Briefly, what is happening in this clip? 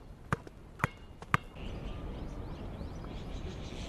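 A basketball being dribbled on a hard outdoor court.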